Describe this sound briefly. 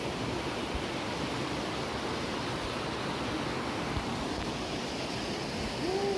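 Mountain stream rushing over rocks, a steady even wash of water.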